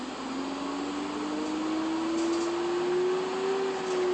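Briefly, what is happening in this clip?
1999 Nova Bus LFS transit bus pulling away.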